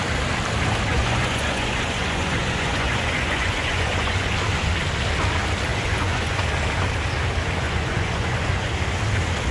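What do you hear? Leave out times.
Steady rush and splash of running water from a park pond's rock cascade and fountains.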